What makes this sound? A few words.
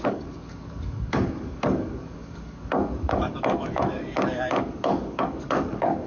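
hammer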